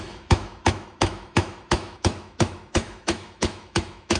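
Ball-peen hammer striking a rivet on a chainsaw bar resting on a steel anvil: a steady run of about fifteen sharp metal taps, roughly three a second. The taps are peening the rivet head over to fasten a new replacement nose tip to the bar.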